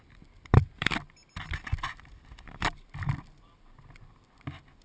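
Irregular knocks, clicks and rubbing of hands handling a Parkzone Extra 300 RC airplane right at its nose-mounted GoPro, with the electric motor off and the propeller still.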